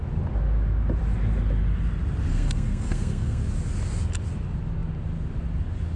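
Wind buffeting the microphone as a steady low rumble, with two light clicks about two and a half and four and a half seconds in.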